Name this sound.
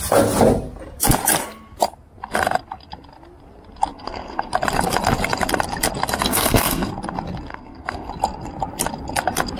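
vehicle rattle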